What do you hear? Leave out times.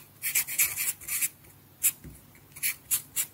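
Felt-tip marker writing on paper: a run of short, faint scratchy strokes as the tip forms each letter.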